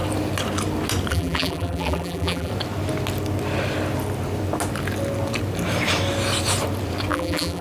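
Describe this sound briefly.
Close-miked chewing and biting of roast duck held in the fingers: wet mouth sounds with irregular sharp clicks.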